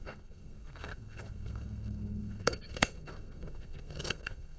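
Scissors snipping through folded cardstock: a series of short, crisp cuts, the two sharpest a little past halfway.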